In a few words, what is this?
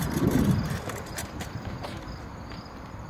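scooter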